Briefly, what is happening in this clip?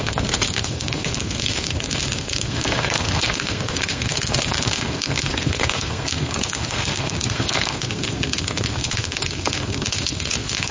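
Wood campfire crackling, with many irregular sharp pops and snaps from the burning sticks.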